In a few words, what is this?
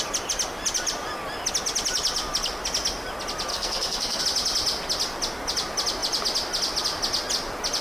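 nuthatch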